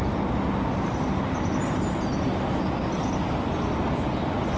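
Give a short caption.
Outdoor town ambience: a steady low rumble of background noise, with faint, short bird chirps now and then.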